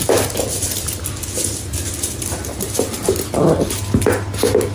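Small terriers playing together on a hard floor: scattered short whimpering dog noises, with a few sharp taps of paws on the floor near the end.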